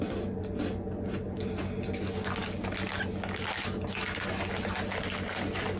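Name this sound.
eating cookie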